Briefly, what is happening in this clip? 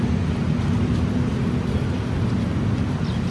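Steady low rumble of motor traffic with a faint engine hum.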